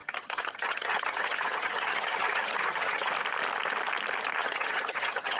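Crowd applauding with steady, dense hand-clapping that starts a moment in, builds over the first second, and stops near the end.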